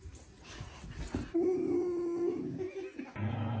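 A dog whining: one long, steady, high whine about one and a half seconds in, then rising cries near the end, with soft knocks underneath before it.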